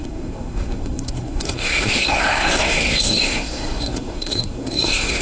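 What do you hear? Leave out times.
Spinning reel being cranked by hand: small handling clicks.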